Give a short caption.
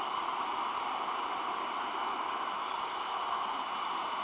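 Hair dryer running steadily on one setting, a constant hiss of blown air with a faint steady whine, heating clear vinyl so it can be stretched over a curved goggle lens.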